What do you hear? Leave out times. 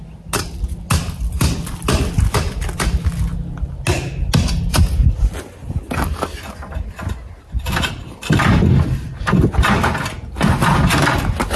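A short-handled hatchet chopping at ice on frozen ground.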